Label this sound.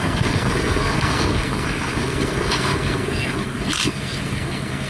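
ambience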